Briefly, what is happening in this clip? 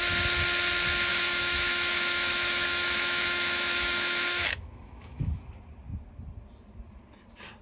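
Electric drill boring holes into a broken statue for steel reinforcing pins.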